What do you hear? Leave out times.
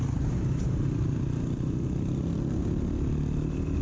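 Off-road dirt bike engine running under riding load, its pitch rising and falling as the throttle opens and closes.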